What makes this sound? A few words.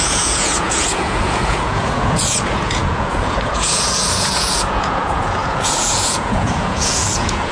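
spray paint can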